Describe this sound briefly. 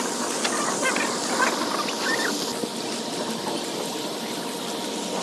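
Steady splashing of a pond fountain.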